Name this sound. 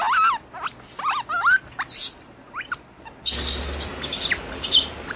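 animal calls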